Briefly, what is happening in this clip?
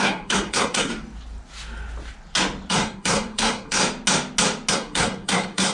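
Hammer blows on a steel punch, driving a pin out of a tractor's clutch pedal assembly.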